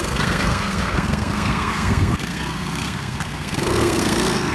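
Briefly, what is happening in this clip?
Small motorcycle engines running and revving up and down again and again, as a rider throttles up for wheelies, over a steady low rumble of wind and road noise.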